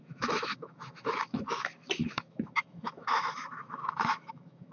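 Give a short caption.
Great Dane breathing close to the microphone.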